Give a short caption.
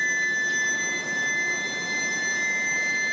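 Inline billet induction heater running: a loud, steady high-pitched whine of two close tones from its induction coils at their working frequency, over a constant machine noise.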